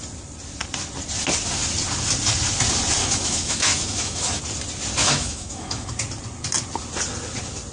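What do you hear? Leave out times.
Scattered light clicks and taps of small repair tools on a smartphone's opened frame and metal mainboard shield, with a few sharper clicks spread through.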